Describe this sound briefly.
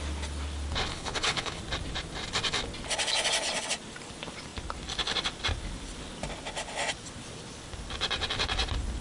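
Scratchy strokes of a paintbrush on canvas, in short separate passes.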